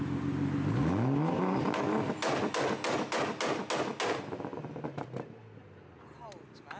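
Tuned Nissan Skyline R34 GT-T's turbocharged straight-six revved while stationary. The revs climb about half a second in, then a rapid string of loud exhaust bangs follows for about two seconds as the revs drop, before the engine settles back to a quieter idle.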